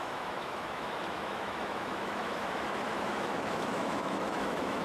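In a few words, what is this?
ambient noise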